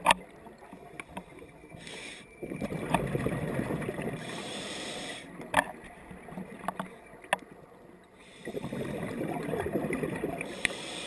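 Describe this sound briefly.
A scuba diver breathing through a regulator underwater.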